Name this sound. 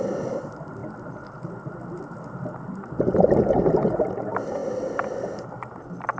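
underwater bubbles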